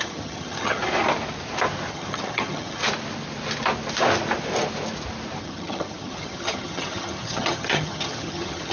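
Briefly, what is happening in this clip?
Crackling and crinkling of a large plastic sheet being unfolded, handled and pressed flat, in irregular clicks and rustles.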